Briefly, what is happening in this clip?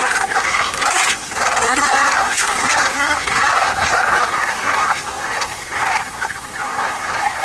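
A large flock of Canada geese honking, many calls overlapping at once.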